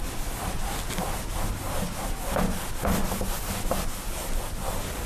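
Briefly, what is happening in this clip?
A whiteboard eraser rubbing across a whiteboard in uneven wiping strokes, with a few light knocks of the eraser against the board.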